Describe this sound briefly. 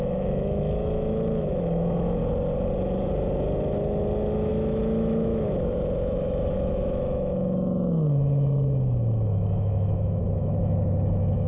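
Camaro SS V8 fitted with a Texas Speed stage 1 VVT camshaft, running on the road.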